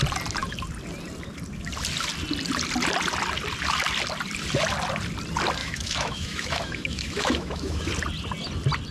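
Water dripping and splashing in irregular patters around a canoe, with two sharper knocks, one a little under half a second in and one about seven and a half seconds in.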